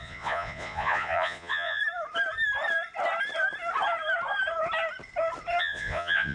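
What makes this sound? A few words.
beagle pack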